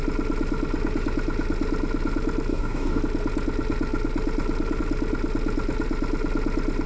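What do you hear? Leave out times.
Boat's outboard motor idling steadily, with an even, rapid low pulse.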